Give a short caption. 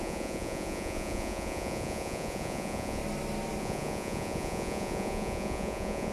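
Scania K320UA articulated bus engine running, its pitch slowly rising and falling as engine speed changes.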